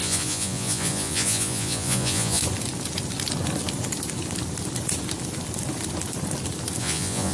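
Log fire in a fireplace burning with a steady low rumble and scattered sharp crackles and pops, the loudest about four and a half seconds in.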